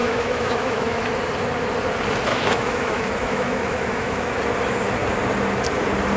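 Honeybees buzzing in a steady hum around the entrance of a hive box: a large colony just emptied in from a cut-out and not yet settled.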